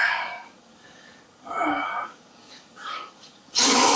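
A person slurping thick ramen noodles, with a loud, hissing slurp near the end that follows a few short, faint mouth sounds.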